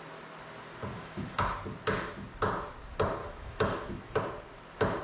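A hammer tapping the engine at its motor mount to drive it into place. The blows come in a steady series of sharp strikes, about two a second, starting about a second in.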